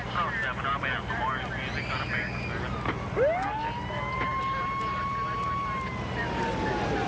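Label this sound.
siren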